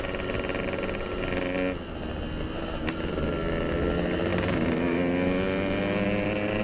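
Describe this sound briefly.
Two-stroke Yamaha motorcycle engine ridden on the road.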